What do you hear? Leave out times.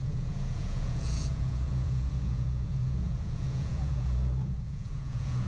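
Sport fishing boat's engines running under way, a steady low rumble, with the rush of water churning in the wake at the stern.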